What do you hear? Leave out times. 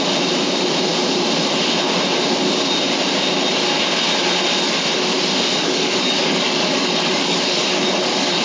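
Boeing 747-8's four GE GEnx-2B turbofan engines running while the jumbo jet taxis in: a steady, loud rush with a thin high whine held throughout.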